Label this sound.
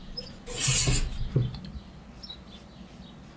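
paper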